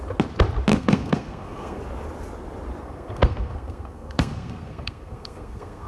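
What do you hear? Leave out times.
Aerial firework shells bursting in a rapid volley of sharp bangs over a low rumble.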